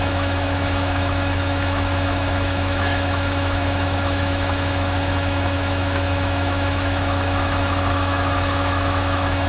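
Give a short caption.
Steady electrical mains hum: a constant low drone with a couple of fainter higher steady tones above it, over a light hiss.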